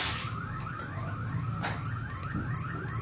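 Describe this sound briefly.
Manual V-Tec 868 guillotine paper cutter being worked by its lever.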